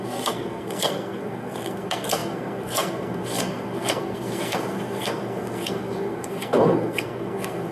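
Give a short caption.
Carving knife slicing thin chips from a white cedar decoy body.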